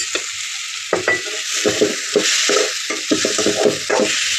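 Mushroom masala sizzling in a metal kadai while a steel spoon stirs it. From about half a second in, the spoon scrapes and knocks against the pan over and over.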